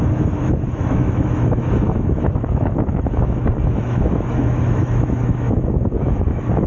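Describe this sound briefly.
Suzuki outboard motor running steadily at cruising speed, with water rushing along the hull and wind buffeting the microphone.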